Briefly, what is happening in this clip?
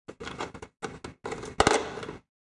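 Handling noise of a BN-1-003 plastic signal lantern: the case and its folding metal wire carrying handle clatter and click as it is turned over in the hands. The noise comes in two bouts, each with one sharp snap.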